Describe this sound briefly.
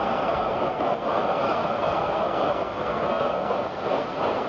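Jet engines of a Boeing 777 freighter (GE90 turbofans) during its landing roll on the runway.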